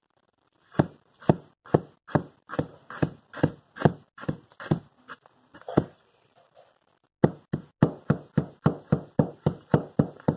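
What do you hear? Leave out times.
Heavy 6 lb cleaver chopping garlic on a wooden cutting board.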